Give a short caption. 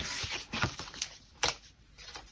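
Pokémon trading cards being handled: faint sliding and rustling of cards, with a few sharp taps or clicks.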